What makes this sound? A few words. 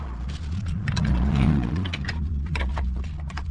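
hand tools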